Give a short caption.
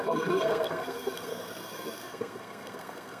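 Underwater, the auxiliary engine of a live-aboard dive boat hums steadily as many fixed tones.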